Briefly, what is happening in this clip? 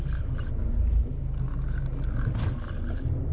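Fishing reel being cranked in against the weight of a hooked fish. The gears whir in repeated spells as the handle turns, over a steady low rumble.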